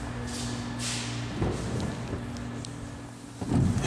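A steady low hum with rustling and footsteps as the camera is carried, then a thump shortly before the end.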